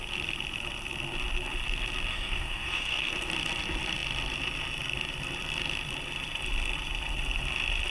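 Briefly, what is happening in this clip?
Steady hissing noise from inside a high-altitude balloon payload, strongest in a high band, with irregular low rumbles.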